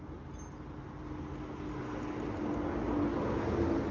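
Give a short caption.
Roadside traffic: a motor vehicle passes close by.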